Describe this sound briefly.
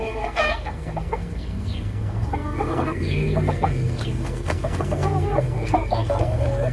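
A flock of chickens, hens and roosters together, clucking and calling on and off.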